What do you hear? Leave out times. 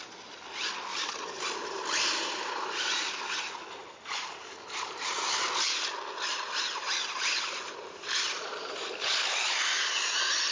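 RC buggy's Neu 2650kv brushless electric motor whining as it is throttled up and down in repeated bursts, its pitch sliding up and down, with tyres scrubbing on the asphalt as the buggy drifts.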